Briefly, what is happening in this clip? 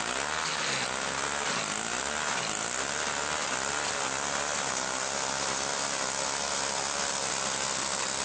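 Small single-stage snowblower engine running steadily as it clears snow.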